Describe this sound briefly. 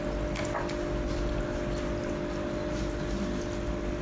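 Water trickling and splashing as tilapia fingerlings are scooped by hand from a plastic basket standing in a tank.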